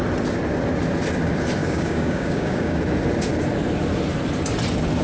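MR-73 rubber-tyred metro train slowing into a station, heard from inside the car: a steady low rumble of the running gear, with a few sharp clicks near the end.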